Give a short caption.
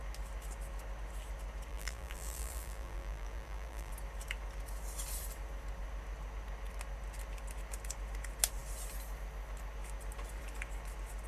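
Insulation tape being pulled off the roll and wrapped around small micro-switch pins: faint handling clicks and short rasping pulls of tape.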